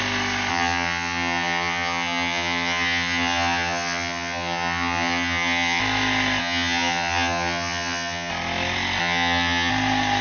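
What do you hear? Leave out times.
Backpack brush cutter's small petrol engine running at high speed.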